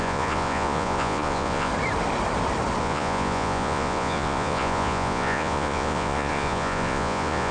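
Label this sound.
birds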